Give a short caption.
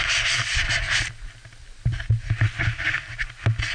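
Wind buffeting an action-camera microphone as an uneven low rumble, with a few sharp knocks.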